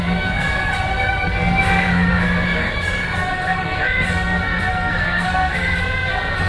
Zhongzheng Rd., Tamsui Dist., New Taipei City - temple fair
temple fair, Firecrackers sound
Tamsui District, New Taipei City, Taiwan, 16 April 2017